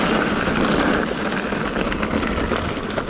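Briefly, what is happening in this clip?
Mountain bike ridden over rough trail: tyre and wind noise with the bike's rattles and knocks.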